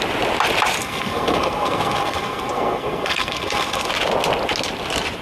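Metal frying pan knocking twice against the grate of a portable gas stove about half a second in, then lighter clicks and clinks of utensils, over a steady rushing hiss.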